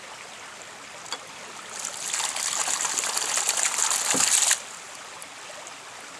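Ram pump's weighted waste valve gushing water for about three seconds, then cutting off suddenly as the valve slams shut: one water-hammer pumping stroke. A steady trickle of running water continues underneath.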